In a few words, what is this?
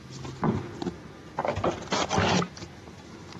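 foil wrapper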